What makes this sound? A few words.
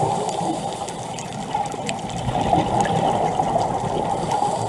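underwater ambience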